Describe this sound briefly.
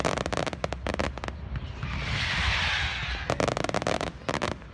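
A fireworks display.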